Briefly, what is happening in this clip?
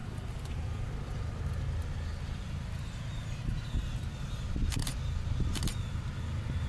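Low, steady rumble of a motor vehicle.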